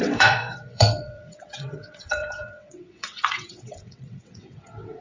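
A steel bowl clinking against a cut-glass bowl with a brief ring as wet raw chicken wings are tipped in and handled; two sharp clinks in the first second, a lighter one after two seconds, then soft wet sounds of the meat.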